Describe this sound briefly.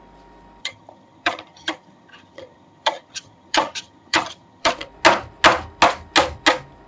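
Metal spatulas tapping and scraping on a thin frozen ice cream layer on the steel cold plate of a roll ice cream machine as it is spread and smoothed flat.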